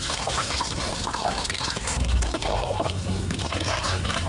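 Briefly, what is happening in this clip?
Water trickling and splashing as raw chicken pieces are rinsed by hand.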